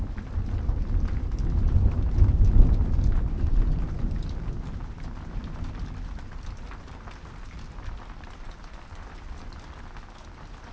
Luttons, UK - thunderstorm adjacent ...
thunderstorm adjacent ... xlr sass to zoom h5 ... background noise ... traffic ...